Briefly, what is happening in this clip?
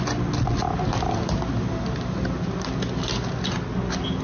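Close-miked chewing with irregular small wet mouth clicks, mixed with aluminium foil crinkling as a foil-wrapped food parcel is handled and pulled open.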